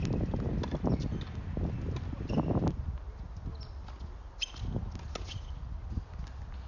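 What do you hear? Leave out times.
Tennis rally on a hard court: several sharp pops of rackets striking the ball and of the ball bouncing, with shoe steps on the court.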